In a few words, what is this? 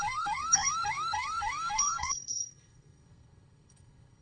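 alarm siren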